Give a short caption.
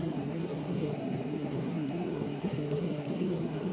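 Cabin noise inside a Boeing 737-500 taxiing, its CFM56-3 turbofan engines at low taxi power.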